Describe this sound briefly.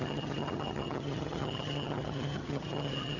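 A group of motorcycles riding together in close formation, engines running and revving, heard from one of the bikes among them. Short high steady tones sound now and then over the engines.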